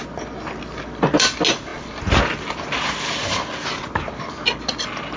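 Table sounds while eating: two sharp clinks of cutlery or dishes about one and a half seconds in, then a soft rustle of a paper napkin and a few small clicks on the table.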